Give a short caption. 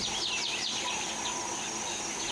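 Bush ambience: insects drone steadily and high while birds chirp throughout.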